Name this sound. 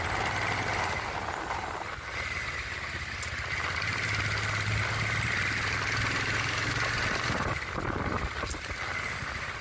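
vehicle engine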